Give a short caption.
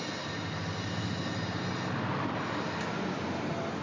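Steady rumble of a passing motor vehicle.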